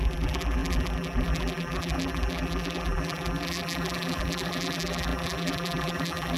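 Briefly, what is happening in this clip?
Tram rolling along the track.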